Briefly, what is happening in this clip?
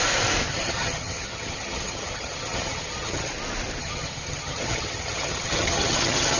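Shallow stream flowing steadily.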